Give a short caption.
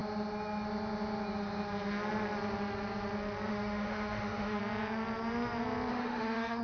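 Quadcopter drone's motors and propellers buzzing steadily, heard from a camera mounted on the drone itself, the pitch wavering slightly as it manoeuvres. A faint, steady high whine runs alongside.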